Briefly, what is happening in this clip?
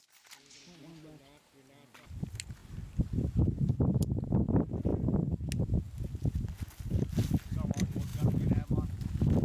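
Gunfire on a weapons range: occasional sharp shots, first over near quiet.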